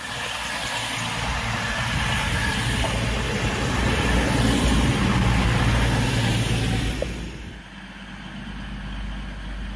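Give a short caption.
CrossCountry Class 221 Super Voyager diesel-electric train running into the station with a rising rush of wheel and engine noise. After a sudden drop, its underfloor diesel engines run steadily.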